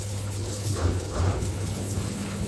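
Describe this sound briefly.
Crumbed King George whiting fillets frying on a hot flat-plate griddle.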